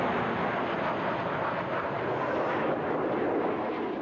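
Four jet fighters flying low past in formation, a steady jet noise that eases slightly near the end.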